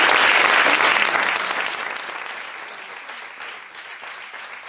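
Audience applauding, fading away over about three seconds to a few scattered claps.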